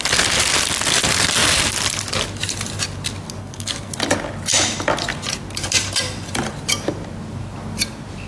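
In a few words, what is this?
plastic bag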